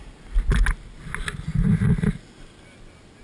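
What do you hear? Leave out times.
Wind rumbling on an action camera's microphone and the scrape and chatter of snow under the rider sliding down a groomed run, with many small clicks.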